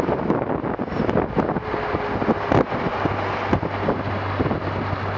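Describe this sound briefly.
Strong wind buffeting the microphone, with frequent short knocks and splashes as spray and chop hit a small open boat.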